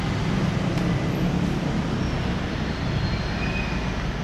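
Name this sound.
rumble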